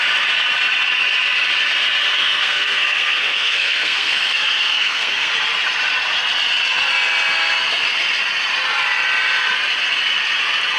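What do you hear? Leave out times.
HO-scale Atlas Alco RS-11 model diesel running with a train of cars: a steady clatter and rattle of wheels and gears on the track, over the diesel sound played by its TCS WOW sound decoder.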